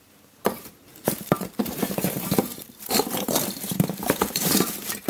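A hand rummaging through a plastic carrier bag of Christmas ornaments: the bag crinkles and rustles while the baubles and decorations clink and knock against each other. It starts about half a second in, after a moment of quiet.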